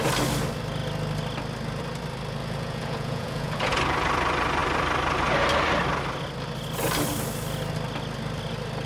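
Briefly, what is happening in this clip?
Heavy-machinery engine idling steadily.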